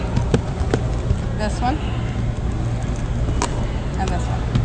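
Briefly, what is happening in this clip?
Indistinct background voices over a steady low hum, with a few light knocks as sealed card boxes are handled and stacked on a table.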